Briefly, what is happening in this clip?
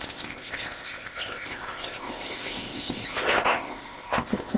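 Kitchen faucet running into a stainless steel sink as thawed fish fillets are rinsed, with plastic bags being handled under the stream.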